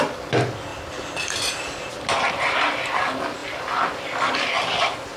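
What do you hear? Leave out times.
Steel kitchen utensils knocking and clinking a few times.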